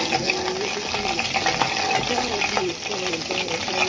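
Hot oil sizzling in a pan while a metal spatula scrapes and taps the pan bottom, lifting fried dried fish out of the oil.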